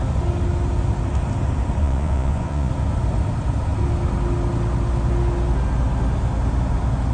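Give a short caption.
Cessna 170B's engine and propeller heard from inside the cockpit on a night landing.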